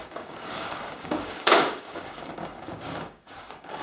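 Inflated latex balloons rubbing against each other as a balloon cluster is twisted and wrapped into another, with one louder rub a little under two seconds in.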